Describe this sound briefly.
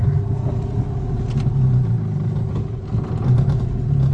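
Small boat motor running steadily at low speed: a constant low hum with a steady whine over it, and a few faint clicks.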